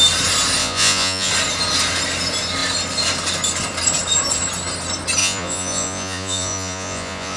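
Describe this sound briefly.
CAT 320C excavator's diesel engine running with a steady low hum while the machine works.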